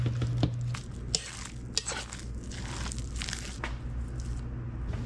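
Raw shrimp scraped off a paper plate into a steel pot of cornbread stuffing and sliced mushrooms, then the mixture stirred and packed by hand into a raw turkey: soft scrapes, clicks and wet squishing over a steady low hum. There is a sharp knock near the end.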